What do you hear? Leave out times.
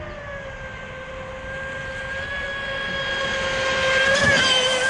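Whine of the ProBoat SonicWake 36's brushless electric motor as the RC boat runs, its pitch drifting gently with the throttle. It grows louder.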